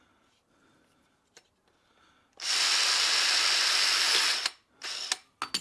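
Metabo 18 V cordless drill running for about two seconds as it bores a hole through a small metal bracket on a plastic toilet-cistern part, then a short second burst of the trigger and a few sharp clicks as it is lifted away.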